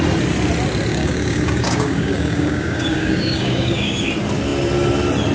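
Busy street noise: motor vehicle engines running steadily, mixed with background voices.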